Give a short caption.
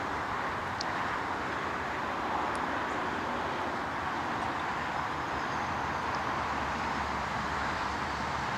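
Steady outdoor hiss with a low rumble underneath, holding level throughout, while distant Melbourne suburban electric trains approach from far off. A few faint high ticks or chirps sound over it.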